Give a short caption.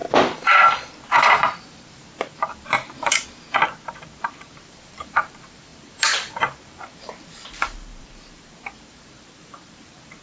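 Soldering iron tip and solder wire clicking and tapping at a circuit board's header pins while a resistor is soldered on.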